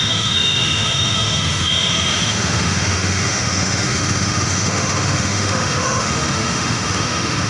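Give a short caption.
Steady city street traffic: motorcycles, auto-rickshaws and cars running past on a wet road.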